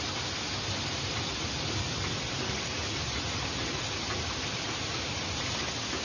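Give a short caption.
Hailstorm downpour: heavy rain and hail pelting the ground in a dense, steady hiss.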